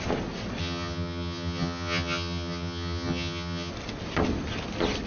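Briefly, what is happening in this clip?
Tomato plant stems and leaves rustling, with scattered soft clicks and knocks as they are handled and tied up to a roof hanger.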